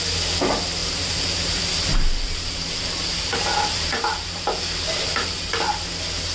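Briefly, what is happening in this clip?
Chopped onions and green chillies sizzling in hot oil with cumin seeds in a non-stick kadai, stirred with a wooden spatula that scrapes and knocks against the pan. The frying hiss holds steady under the frequent short strokes.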